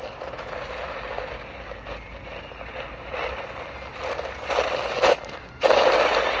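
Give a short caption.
Radio-controlled car driving over loose gravel, its tyres scraping and crunching through the stones.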